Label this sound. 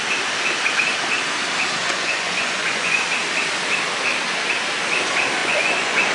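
flowing water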